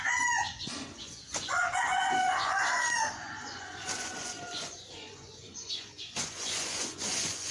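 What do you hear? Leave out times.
Rooster crowing several times.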